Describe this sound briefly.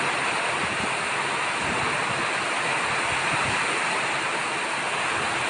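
Heavy downpour: a loud, steady rush of rain pouring onto the ground and the sheet-metal roof overhead.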